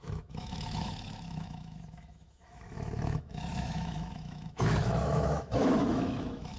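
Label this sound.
lion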